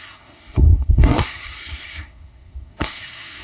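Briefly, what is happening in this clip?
Handling noise from a phone held close to its microphone.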